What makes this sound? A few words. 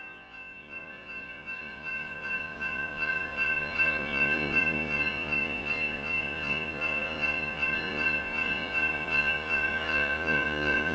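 train horn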